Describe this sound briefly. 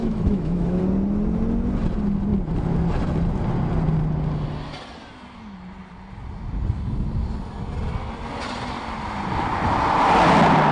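Turbocharged 2.2-litre five-cylinder engine of a modified Audi urS4, with a GT3071R turbo and full 3-inch exhaust, heard from inside the cabin pulling hard, its pitch rising and dropping through the revs.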